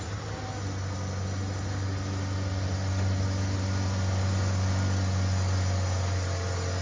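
Steady low mechanical hum with a faint even hiss, holding at the same level throughout.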